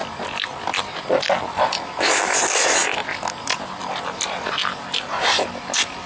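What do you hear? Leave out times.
Close-miked eating sounds from a clip-on microphone: chewing, lip smacking and sucking meat off the bone and off the fingers.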